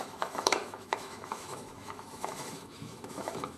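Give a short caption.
A sheet of 80 g/m² office paper being bent and pressed into shape by hands.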